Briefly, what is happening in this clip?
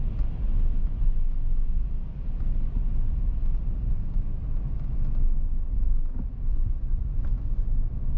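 A car driving, heard from inside its cabin: a steady low rumble of engine and road noise, with a few faint ticks.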